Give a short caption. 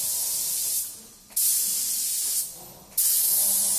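The automatic spray gun of a CNC spraying machine hissing in on-off bursts of atomised paint as it sprays cabinet doors.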